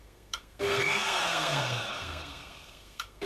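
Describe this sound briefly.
Stepper motors of a Yeti Smartbench CNC router whining as the gantry is jogged along the bed.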